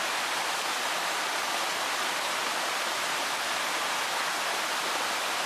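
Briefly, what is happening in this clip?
Mountain stream rushing over rocks in small cascades: a steady, even rush of water with no pauses or changes.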